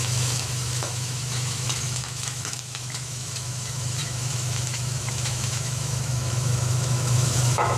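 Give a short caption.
A prawn sizzling on a hot steel teppanyaki griddle over a steady low hum, with light taps of a knife on the plate.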